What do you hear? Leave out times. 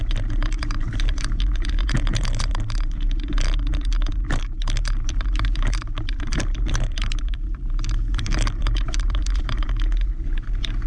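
Mountain bike being ridden over a leaf-covered dirt singletrack: a steady low rumble with continual irregular rattling and clatter from bumps in the trail.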